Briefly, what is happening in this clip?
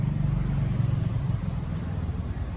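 Car engine running as a car drives slowly along the lane, over a steady low hum.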